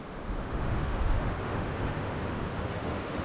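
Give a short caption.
Outdoor city ambience.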